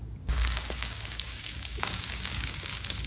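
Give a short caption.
Grainy lime-green slime being squeezed, kneaded and stretched by hand, giving dense, irregular crackling and crunching with louder crunches scattered throughout.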